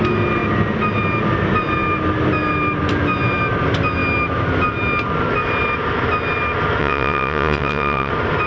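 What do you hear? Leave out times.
Backup alarm on rail work equipment beeping steadily at an even pace, over the rumble of a slow-moving maintenance-of-way work train.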